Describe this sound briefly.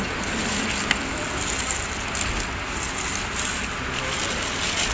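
Steady background noise of an open-air roadside rest stop: a low rumble of traffic with a faint murmur of distant voices.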